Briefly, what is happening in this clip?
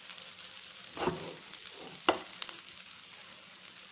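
Bathua kebabs sizzling steadily in shallow oil in a non-stick frying pan. A few short knocks of a steel spatula against the pan.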